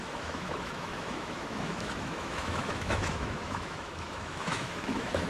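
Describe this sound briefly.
Sea kayak paddling on a gentle swell: paddle blades dipping and splashing, water lapping around the hull, with wind on the microphone.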